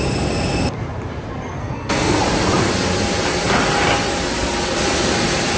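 Airport outdoor ambience: a steady rushing noise with a faint high, steady whine, dropping much quieter for about a second near the start before resuming.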